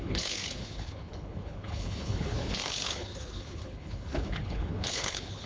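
Ratchet wrench working on bolts under a Ford Fiesta Rally2 car during a gearbox change. It runs in short bursts about every two and a half seconds, with a few knocks of metal between them.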